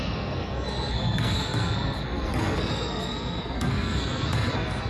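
A basketball bouncing about five times on a hardwood gym floor: a player's dribbles at the free-throw line before the shot.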